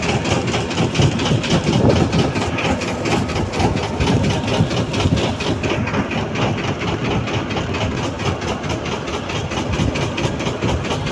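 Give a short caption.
Fishing boat's engine running steadily with a rapid, even beat.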